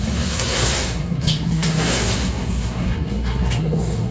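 Bubble wrap rustling and crinkling as it is pulled off a pot, with a few sharp crackles, over a low steady hum.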